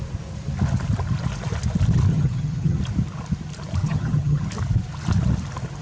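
A monkey swimming through shallow floodwater, splashing in quick irregular strokes that ease off near the end, over a heavy rumble of wind on the microphone.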